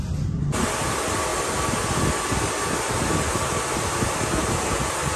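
Two handheld hair dryers running at once, a steady blowing rush as hair is blow-dried; the sound starts abruptly under a second in.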